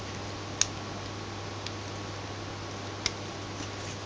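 A few faint, sharp clicks of small metal and plastic parts as a microwave-turntable synchronous motor's coil is worked loose from its metal housing by hand, three clicks spread over a few seconds. A low steady hum runs underneath.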